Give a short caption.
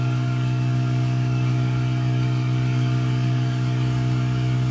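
Dental suction unit's motor running with a loud, steady hum.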